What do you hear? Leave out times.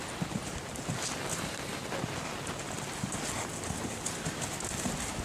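Hoofbeats of a ridden horse trotting on the sandy dirt footing of an arena: a steady run of soft, uneven footfalls.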